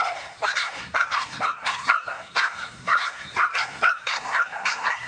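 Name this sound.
dog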